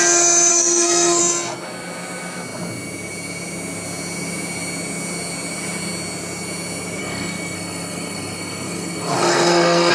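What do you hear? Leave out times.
A Mechmate CNC router spindle and endmill milling 10 mm S355MC steel plate dry.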